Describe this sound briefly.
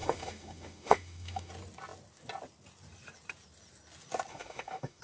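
Chickens clucking now and then, with scattered sharp clicks and a run of faint high chirps from small birds.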